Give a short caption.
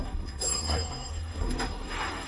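Elevator cabin hum.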